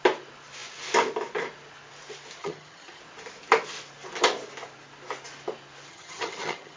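Scattered sharp knocks, clicks and rustles of plastic feed buckets, lids and scoops being handled while horse feed and supplements are measured out. About a dozen irregular knocks, with no rhythm.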